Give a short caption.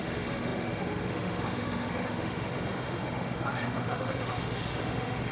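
A steady engine-like drone runs throughout, with faint voices talking in the background.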